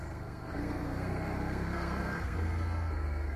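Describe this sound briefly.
Quad (ATV) engine running as the quad is ridden along a dirt track, its low note changing with the throttle.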